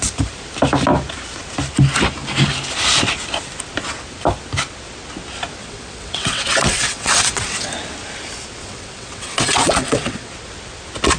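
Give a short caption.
Handling noises: a cotton t-shirt being shaken out and the paper pages of a printed booklet being handled and turned, with scattered light taps and knocks on a wooden desk.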